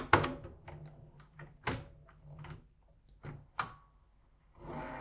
18 FAST FORWARD START
Recording of a Panasonic NV-J30HQ VCR.